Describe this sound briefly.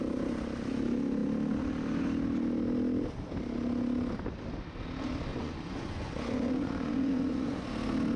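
Husqvarna dirt bike engine heard up close from the rider's helmet, revving up and dropping back again and again through the gears.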